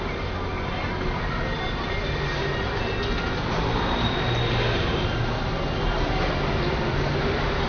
臺中公有東光市場, Beitun Dist., Taichung City - walking through the market
Walking through the market, Buddhist monk